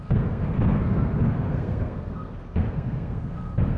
Sant Francesc, València, Valencia, Spain - fireworks before las fallas
every day before the big event "las fallas" there s a fireworks with a certain sound choreography....
March 2016